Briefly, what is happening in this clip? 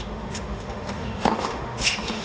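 Tennis rally on a hard court.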